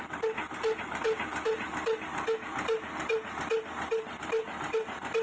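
Old horizontal single-cylinder stationary engine running at slow speed, chugging at an even beat of about two and a half firings a second, with mechanical clatter between the beats.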